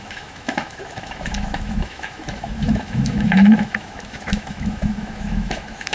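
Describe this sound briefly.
Underwater sound picked up by a GoPro in its housing on the seabed: scattered sharp clicks and crackles over irregular low thumps and knocks.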